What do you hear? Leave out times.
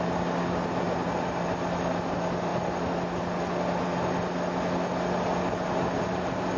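Motorcycle engine running steadily at road speed under a constant rush of wind noise.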